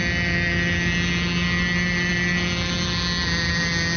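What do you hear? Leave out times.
Nitro (glow-fuel) engine of a radio-controlled model boat running at high revs out on the water: a steady, high buzz that shifts slightly in pitch as the throttle changes.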